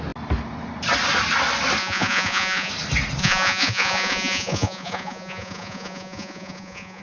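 Water poured from a bucket into a plastic drinking-water tank, dosing a poultry drinker system with vaccine. A loud splashing gush starts about a second in and lasts about three and a half seconds, then the water sloshes and settles.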